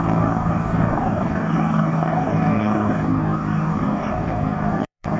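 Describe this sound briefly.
Steady rumble of distant road traffic picked up by the nest camera's microphone, with low engine hum drifting in pitch.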